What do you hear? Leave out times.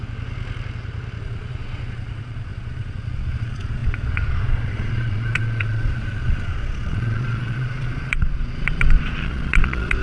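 Polaris Sportsman 850 ATV's parallel-twin engine running at low speed, revving up a couple of times, with scattered sharp clicks and rattles from gravel and the machine.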